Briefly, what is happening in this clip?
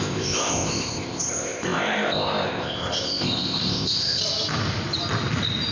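Live pickup-style basketball game in a gym: the ball bounces on the hardwood court, sneakers squeak in short high chirps, and players' voices call out now and then.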